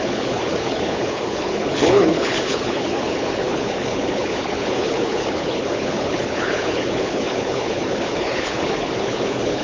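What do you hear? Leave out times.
Steady room noise with a handful of short, forceful breaths from a man doing barbell back squats.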